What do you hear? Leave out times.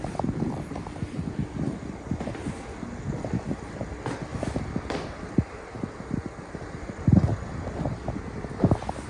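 Footsteps walking and going down an indoor staircase: a run of irregular soft thumps.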